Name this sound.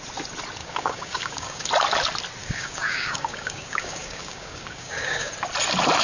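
water splashing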